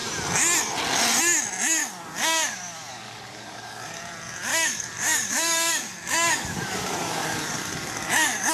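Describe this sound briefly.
Radio-controlled monster truck's motor revving in short repeated bursts, pitch jumping up and falling back.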